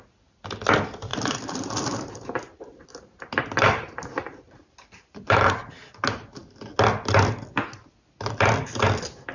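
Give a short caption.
Steel-cased .380 ACP cartridges clinking and clattering as they are handled and slid about on a wooden table and pushed into a plastic cartridge tray, in short irregular clicks and knocks.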